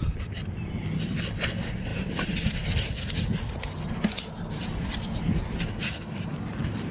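Wind buffeting a chest-mounted action camera's microphone as a steady low rumble, with scattered clicks and rustles of clothing and gear as the wearer moves.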